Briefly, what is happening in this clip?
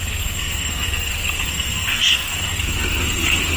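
Male ten-lined June beetle giving a few short, raspy hisses, the defensive sound it makes when it feels threatened.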